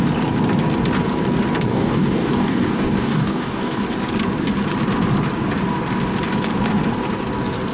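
Rain drops ticking on a car's windshield and body, heard from inside the parked car, over a steady low rumble.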